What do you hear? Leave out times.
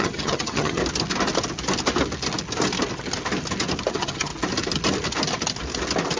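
Hail and rain falling, a dense patter of many small impacts on the ground.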